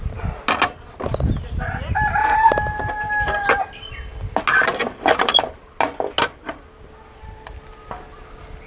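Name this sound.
rooster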